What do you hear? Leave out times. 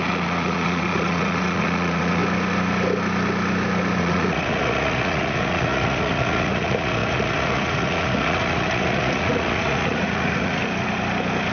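Johnson 35 hp two-stroke outboard motor running steadily with its leg in a test tank of water.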